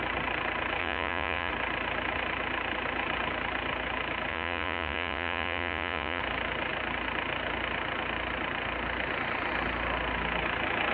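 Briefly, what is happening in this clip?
Steady mechanical drone of a coal-fired thermal power plant running.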